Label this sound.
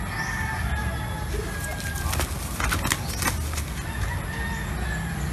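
rooster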